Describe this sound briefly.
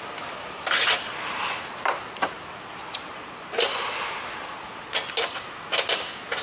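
Cans, bottles and tools being handled on a table: scattered clicks, knocks and rattles of containers being set down, opened and moved.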